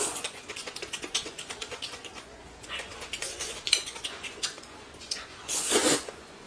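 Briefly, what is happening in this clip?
Close-miked eating sounds: noodles slurped up and chewed in short, irregular bursts, with chopsticks clicking against a plate.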